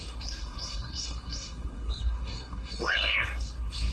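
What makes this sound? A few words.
cat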